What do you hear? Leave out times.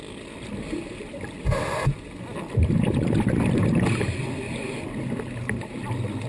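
Scuba diver's exhaled bubbles from the regulator, heard muffled and low underwater.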